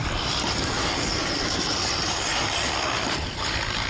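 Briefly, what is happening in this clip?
Brushless-powered Traxxas E-Maxx RC monster truck driving over loose gravel.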